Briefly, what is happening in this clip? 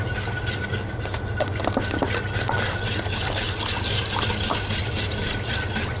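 Wire balloon whisk stirring milk and cream in a stainless steel saucepan, its wires ticking quickly against the pan, with a few louder clinks.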